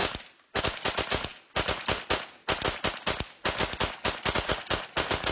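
MP5-clone firearm with a binary trigger, which fires once on the pull and once on the release, fired in rapid strings of shots: about six quick runs, each under a second, with short pauses between them.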